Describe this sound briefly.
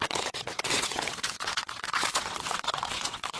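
Scissors snipping through a sheet of paper, a quick irregular run of short snips with the paper rustling as it is turned.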